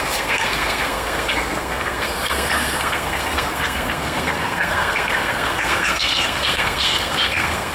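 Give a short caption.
A crowd of waterbirds calling, with ducks quacking.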